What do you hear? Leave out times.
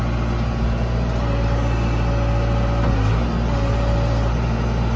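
Case 580L backhoe loader's four-cylinder diesel engine running at raised throttle, heard from inside the cab while the backhoe hydraulics are worked. A higher whine comes and goes several times over the steady engine note, which grows slowly louder.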